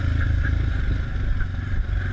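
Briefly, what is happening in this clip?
Race ATV engine revving up and down as it is ridden hard off-road, with constant rattling, knocking and scraping from the machine and the rough ground.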